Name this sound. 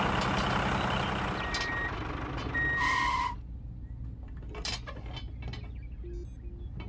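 toy tractor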